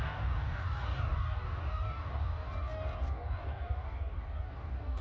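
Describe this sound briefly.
Antonov An-178's two D-436 turbofan engines at takeoff power as the jet rolls down the runway and climbs away.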